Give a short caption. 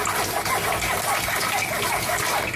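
A steel spoon stirring and scraping blended falsa berry pulp around a stainless-steel mesh strainer, with wet squelching and juice trickling into the steel bowl beneath as the seeds are strained out. Irregular small clicks of the spoon against the mesh throughout.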